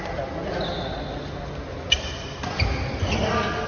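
Badminton racket hitting a shuttlecock: a sharp crack about two seconds in, answered by a second hit about half a second later, ringing in a large indoor hall. Voices come in near the end.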